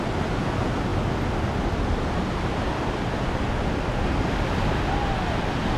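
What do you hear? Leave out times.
Small surf breaking and washing up on a sandy beach, a steady rush of water, with wind rumbling on the microphone.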